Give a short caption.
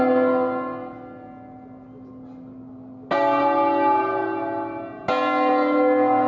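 Church bells of an eight-bell ring in C, cast by Luigi Cavadini in 1925, rung by hand.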